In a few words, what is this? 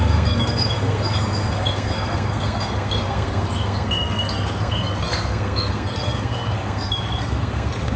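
chimes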